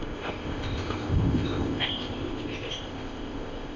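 Heavily loaded steel tool chest (about 671 pounds) rolling on five-by-two-inch 55D-durometer caster wheels: a steady low rumble, with a few light metallic clinks around two seconds in.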